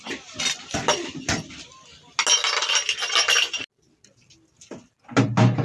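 Metal cooking utensils and pots clinking and knocking, with a noisy hissing stretch in the middle and a few loud dull knocks near the end.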